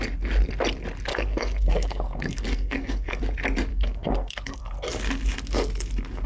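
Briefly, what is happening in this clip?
Close-miked crunching and chewing of crispy, cheese-seasoned fried chicken, many quick crackling crunches one after another.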